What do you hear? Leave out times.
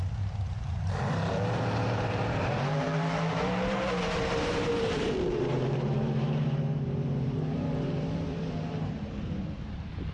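A vehicle engine idles with a steady low rumble.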